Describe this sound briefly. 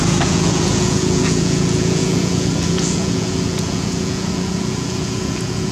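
An engine running nearby with a steady low hum that slowly fades away.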